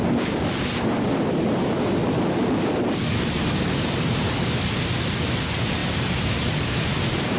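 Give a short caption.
A small single-engine jump plane's engine and propeller droning steadily, with wind rushing loudly through the open door.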